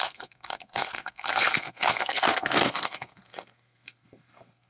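Plastic crinkling and rustling, such as a foil trading-card pack wrapper being handled, for about three and a half seconds, then only a few faint ticks.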